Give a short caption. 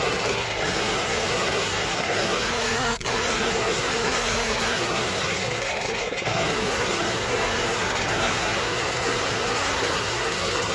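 Dirt bike engine running loud under way, its pitch rising and falling as the throttle opens and eases off.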